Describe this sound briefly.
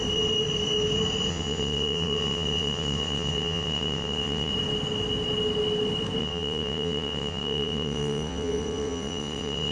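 Railroad wheel flanges squealing steadily against the rail as a Norfolk Southern maintenance-of-way camp train rounds a tight curve, a high, sustained squeal over the low rumble of the rolling train.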